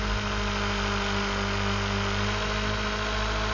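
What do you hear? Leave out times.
Radio-controlled model aircraft's motor, heard from on board, spinning up from rest.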